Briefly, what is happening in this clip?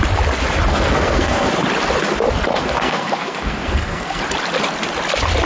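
Small sea waves lapping and splashing at the water's edge, with scattered short splashes and a low rumble underneath.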